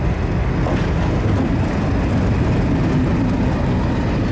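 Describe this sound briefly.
Class 31 diesel locomotive's engine running as it draws near and passes hauling a coach train.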